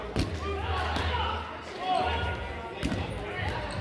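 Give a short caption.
Rubber dodgeballs being thrown and smacking off the wooden gym floor and walls again and again, amid players' shouts and chatter echoing in a large hall.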